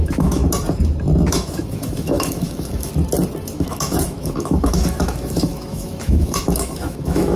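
Artificial pine greenery picks rustling and crackling as they are bent and pushed into a small pot by hand, with irregular clicks and knocks of the stems and pot against the countertop.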